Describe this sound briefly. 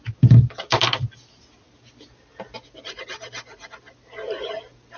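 Paper and cardstock sheets handled on a craft table: intermittent dry rustling and sliding of paper against paper and the cutting mat.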